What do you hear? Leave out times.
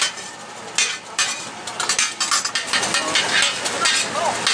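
Metal spatulas clattering and scraping rapidly on a hot griddle as food is stir-fried.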